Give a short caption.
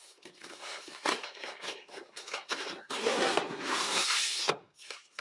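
Packing tape being torn off a cardboard box and the flaps pulled open, with rustling and scraping of cardboard.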